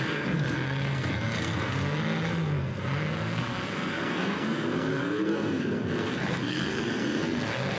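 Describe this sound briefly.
Several demolition-derby minivans and small trucks revving hard, their engine notes rising and falling over one another, with occasional sharp crashes of the vehicles ramming each other.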